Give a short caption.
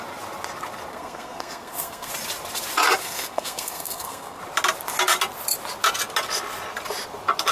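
Steel rebar rods clinking against each other and the stainless steel sink as they are handled and laid in place.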